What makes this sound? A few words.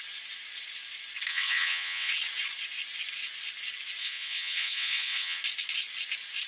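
marker pen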